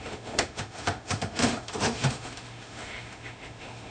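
Large cardboard shipping box being torn open: a quick run of sharp crackles and rips from the tape and flaps over about two seconds, then quieter crackling.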